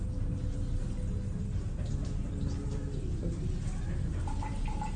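Water spraying steadily from a handheld hose nozzle onto a dog's coat and splashing into a tiled wash tub.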